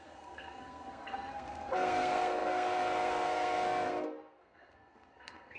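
BNSF diesel locomotive's air horn: a fainter tone builds, then about two seconds in a loud, steady blast sounds for about two seconds and cuts off sharply.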